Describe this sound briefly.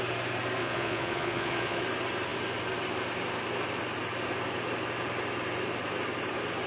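Electric 3-in-1 rice mill with blower running steadily while milling rice: a constant motor hum under an even rushing noise.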